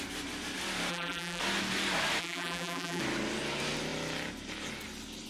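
Two pickup trucks launching side by side in an off-road drag race, engines revving hard as they accelerate away. The sound is loudest about two to three seconds in, with the engine pitch rising, then eases off as the trucks pull away.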